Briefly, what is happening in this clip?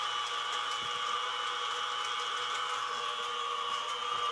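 Mini mill spindle motor running steadily at speed with its drill bit spinning free, not yet cutting: a steady whine of several pitches.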